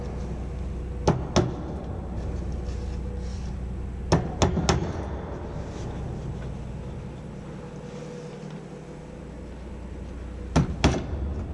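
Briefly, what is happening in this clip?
Hammer driving nails into wooden formwork boards: irregular sharp blows, some in quick runs of two or three.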